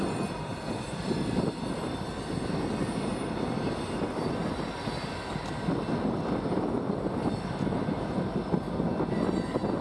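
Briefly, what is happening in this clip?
Diesel freight train passing close by, locomotives running and covered hopper cars rumbling and clattering over the rails.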